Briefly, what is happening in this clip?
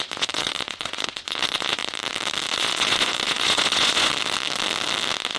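Crackling-ball ground firework (knetterballen) burning on pavement: a dense, fast crackle over a steady hiss.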